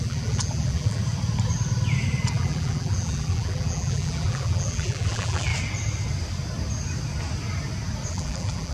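Outdoor forest ambience: a steady low rumble, with a short falling bird call twice, a few seconds apart, and faint high chirps repeating.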